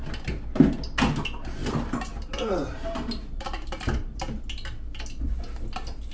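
Metal spoon repeatedly clinking and scraping against cookware as cooked egg-roll filling is scooped out of a cast-iron skillet into another bowl.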